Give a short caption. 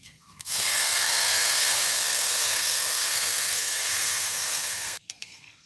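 Milk poured into a hot karahi of vermicelli fried in ghee, hissing and sizzling loudly as it hits the hot fat and pan.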